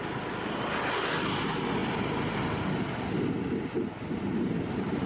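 INKA battery electric tram rolling past at close range: a steady rumble of wheels on the rails that swells about half a second in and then holds.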